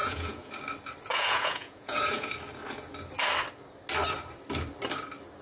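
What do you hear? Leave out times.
Steel spoon scraping and clanking against a metal kadhai and a steel plate as fried moong dal badi are scooped out and transferred.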